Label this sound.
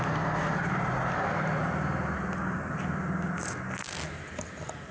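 rumble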